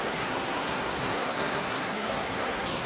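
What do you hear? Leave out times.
Small sea waves breaking and washing up a sandy beach, a steady rushing surf with some wind on the microphone.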